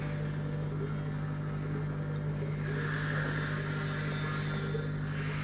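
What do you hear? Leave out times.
Aquarium equipment running with a steady low hum under a faint, shifting hiss.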